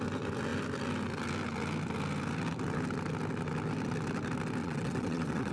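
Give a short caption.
Drag-race engine of a Chevy Vega drag car running steadily and loudly at idle.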